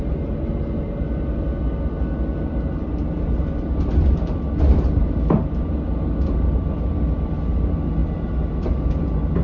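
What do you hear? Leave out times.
Inside a 2003 Volvo B12BLE bus on the move.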